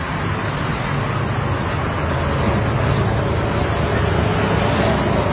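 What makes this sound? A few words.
traffic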